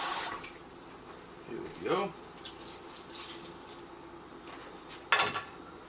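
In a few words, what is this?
water tap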